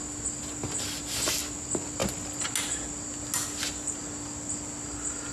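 Sharp clicks and knocks as the folding cart's metal frame and fittings are handled, the two loudest a little under a second apart near the middle. A steady high-pitched tone runs in the background.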